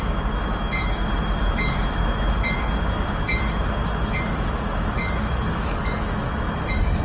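Freight train of covered hopper cars rolling past with a steady rumble of wheels on rail, while a warning bell dings evenly, a little faster than once a second.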